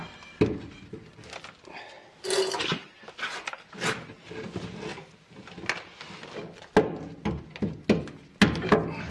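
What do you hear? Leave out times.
Irregular metallic clinks and clunks of a wrench and bolts as a lever-type rear shock absorber is held up and fitted against the car's frame.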